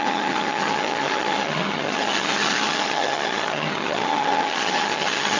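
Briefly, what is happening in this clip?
HAR-T1802T 1.8 m sublimation textile printer printing, its printhead carriage sweeping back and forth across the fabric with a steady whir and a motor whine that comes and goes.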